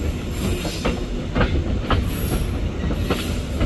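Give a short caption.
A passenger train's steel wheels running on the rails, heard from on board.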